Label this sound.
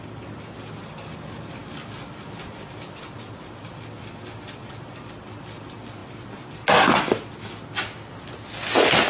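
mop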